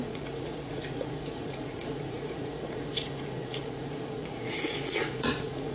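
A person slurping wide chow fun rice noodles off a fork: a short wet slurp about five seconds in that ends in a sharp smack, after a few faint clicks.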